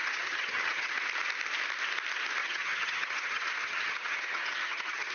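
A large audience applauding, a dense, even clapping.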